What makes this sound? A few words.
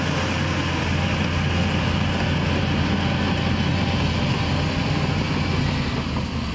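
dump truck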